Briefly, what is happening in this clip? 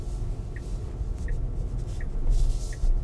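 Cabin noise of a Tesla Model Y rolling slowly.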